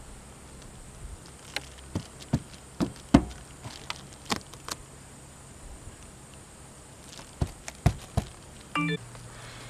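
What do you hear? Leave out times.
Handling noise from fitting an adhesive gasket strip along the ridge of a steel panel roof.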